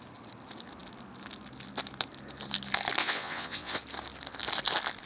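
Thin clear plastic film wrapper crinkling as it is peeled by hand off a bath bomb, loudest about two and a half seconds in and again near the end.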